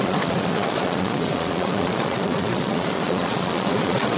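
Rain falling on a car's roof and windshield, heard from inside the cabin: a steady hiss with a couple of sharp drop ticks.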